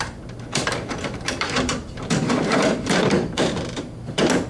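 The plastic-framed air filter of a Frigidaire window air conditioner being slid into the front grille's slot: faint, irregular scraping and clicking of plastic against plastic.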